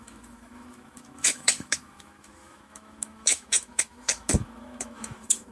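Irregular clicks, taps and rustles of fingers moving on a fabric blanket right by the phone's microphone, with one heavier thump about four and a half seconds in.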